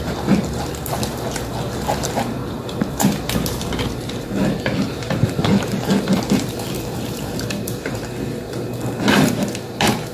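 A spoon stirring and scraping a thick, stiffening cornstarch biscuit dough in a metal saucepan. It makes irregular squelches and scrapes with light knocks against the pan, a little louder just before the end.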